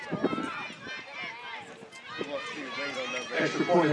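Several people's voices talking and calling out on the sideline of a football game, growing louder near the end.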